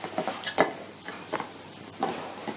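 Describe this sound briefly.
A Labrador gnawing an antler chew: irregular faint clicks and scrapes of teeth on hard antler.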